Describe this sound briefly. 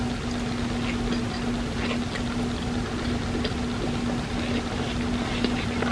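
Close-miked eating sounds: wet chewing and sticky mouth clicks as hotteok with ice cream is bitten and chewed, with scattered sharp clicks.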